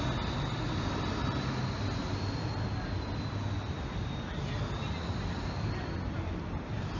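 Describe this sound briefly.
Busy city street ambience: a steady rumble of road traffic with passers-by talking.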